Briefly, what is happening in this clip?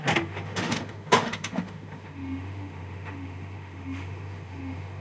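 Diesel engine of a JCB 3DX backhoe loader running under hydraulic load as the backhoe works earth, with scattered knocks and clatter of soil and stones from the bucket.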